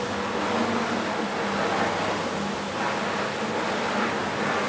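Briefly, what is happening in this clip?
Rotary floor scrubbing machine running steadily, its brush churning shampoo foam into a wet rug, with a steady motor hum under the noise.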